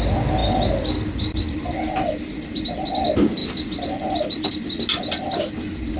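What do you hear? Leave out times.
Birds calling.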